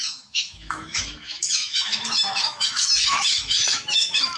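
Animal calls: a rapid, overlapping run of many short, high-pitched squeaks and chirps, with a few calls that bend up and down in pitch.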